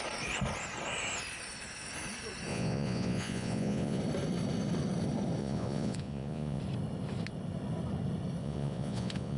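Two sharp clicks in the first second, then a Kovea camping gas stove's burner running with a steady low roar from about three seconds in, with a few light clicks near the end.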